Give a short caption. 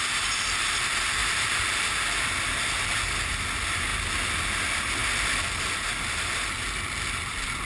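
Harley-Davidson Sportster chopper's V-twin engine running while the bike cruises along a road, mixed with steady wind rush on the microphone.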